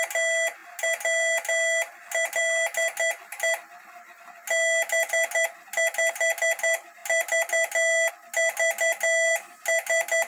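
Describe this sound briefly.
Morse code from a Hell Morsegeber, a punched-paper-tape Morse transmitter, sent as a steady 660 Hz tone keyed on and off in regular dots and dashes.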